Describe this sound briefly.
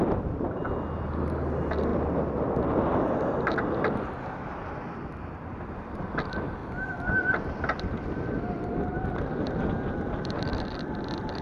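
Heartway S12X Vita Monster electric mobility scooter driving.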